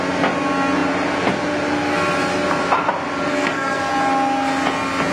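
Thickness planer with a press device running steadily as boards are fed through it: a constant machine hum holding several steady tones, with sharp wooden knocks now and then as the boards are pushed in and taken off.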